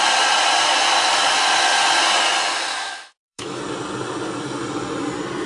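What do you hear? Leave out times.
A steady rushing blast from a heating tool warming the freshly varnished metal frame, the stage that turns thermochrome varnish to a chrome look.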